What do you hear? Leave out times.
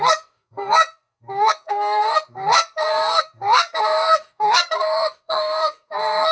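Reed Canada goose call blown in the train note.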